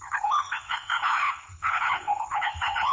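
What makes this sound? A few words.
waterhen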